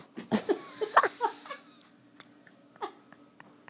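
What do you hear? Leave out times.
A sleeping puppy snoring.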